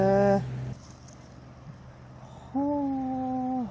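A person's long, drawn-out "heee" of interest with slowly rising pitch, ending about half a second in. Near the end comes another held vocal sound of about a second, level in pitch and dropping at its close.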